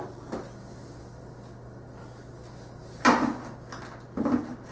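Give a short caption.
Irregular knocks, taps and clatters on a hardwood floor from a wooden crutch, a push broom and a box being bumped and pushed along, with hopping footfalls, over a steady low hum.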